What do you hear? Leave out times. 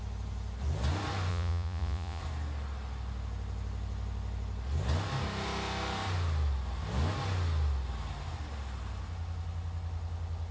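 2019–2021 Ram 1500's 5.7 L Hemi V8, heard at the tailpipes through the stock muffler and resonators.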